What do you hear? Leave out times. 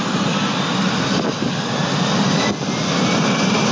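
Jet engines of a Boeing 757 airliner running loudly on the runway.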